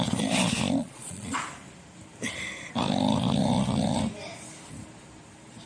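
English bulldog growling with a toy in its mouth: two long growls, the first at the start and the second about two and a half seconds in.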